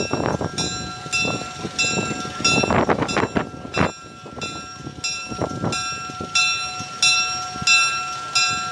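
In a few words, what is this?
locomotive bell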